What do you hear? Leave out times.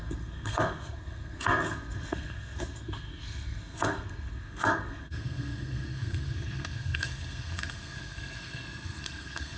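A cleaver chopping raw potato slices into fry sticks on a wooden cutting board.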